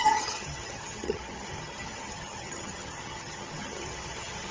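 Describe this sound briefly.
Slotted metal spoon stirring rice in a large metal pot.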